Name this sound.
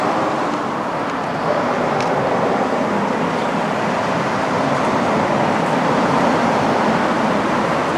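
road traffic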